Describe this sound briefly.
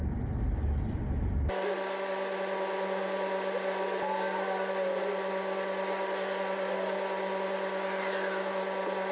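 Low rumble of an idling vehicle.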